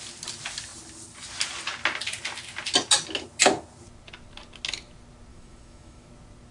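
A series of irregular small clicks and taps, with a few louder knocks about two and a half to three and a half seconds in, then only faint taps.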